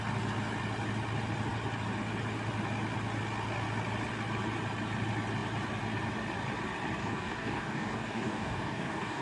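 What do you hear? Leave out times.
Sonalika DI 750 diesel tractor running steadily while driving a Dasmesh straw reaper, the engine's low hum under the continuous rush of the reaper's threshing drum and straw blower.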